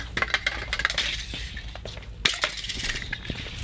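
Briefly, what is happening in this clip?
Small plastic spool of copper wire rolling and spinning on a concrete floor: a run of quick clicks and rattles.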